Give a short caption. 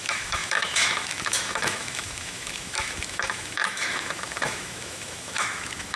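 Sharp metal clicks and taps come at irregular intervals as a bolt is fitted and tightened by hand with a wrench. The bolt runs through a wooden post into the metal pipe frame of a chain-link kennel.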